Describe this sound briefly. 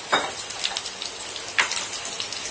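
Bread pakoras deep-frying in hot oil in a metal wok: a steady sizzle full of fine crackles.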